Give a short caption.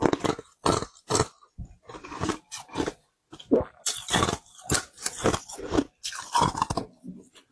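Close-miked chewing and crunching of soft ice chunks.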